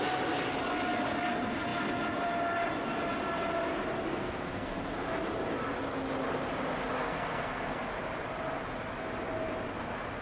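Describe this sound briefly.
Twin jet engines of a Boeing 777-300 airliner climbing out after takeoff: a steady jet noise with whining tones that slowly fall in pitch, fading gradually as the aircraft recedes.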